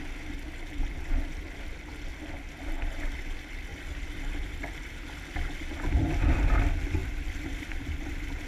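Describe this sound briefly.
Small sailboat under way: water rushing and splashing along the hull, with scattered clicks from the rigging and deck gear.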